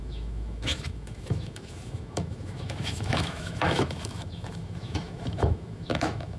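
A spiral notebook and a pen being handled and set down on a desk: a string of light knocks, taps and rustles, the sharpest about three and a half seconds in and again about six seconds in.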